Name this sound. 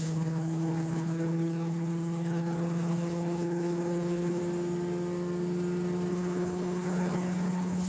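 wood chipper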